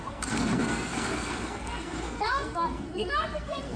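Two children jumping feet-first into a swimming pool together: one big splash about half a second in, the rush of water fading over about a second, then children's voices calling out.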